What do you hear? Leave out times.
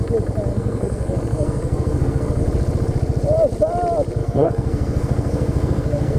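Royal Enfield single-cylinder motorcycle engine running under way at low speed.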